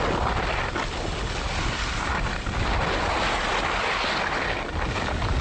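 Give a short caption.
Wind buffeting an action camera's microphone as a skier descends, with the hiss of skis scraping across packed snow swelling in repeated surges through the turns.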